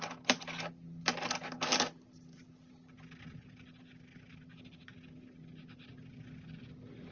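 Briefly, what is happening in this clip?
Colored pencil scratching on sketchbook paper in short bursts of shading strokes.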